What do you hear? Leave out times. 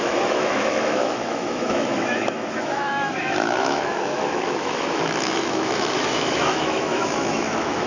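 Speedway bikes racing on a dirt oval, their single-cylinder 500 cc methanol-burning engines running hard, the pitch rising and falling as the riders power through the turns and down the straights.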